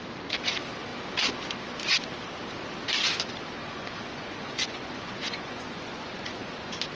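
Hobby knife blade cutting through a sheet of flattened barley straw: a string of short, irregular scratches and clicks, most of them and the loudest in the first half.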